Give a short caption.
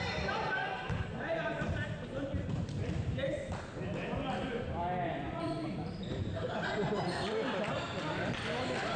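Basketball bouncing on a hardwood gym floor amid players' voices and calls, with short high sneaker squeaks and reverberation of a large hall.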